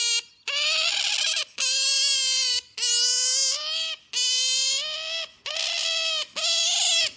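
Asian small-clawed otter giving a run of about eight loud, high-pitched calls, each about a second long with short breaks between, the last one sliding down in pitch. These are begging calls, made while it reaches for a treat.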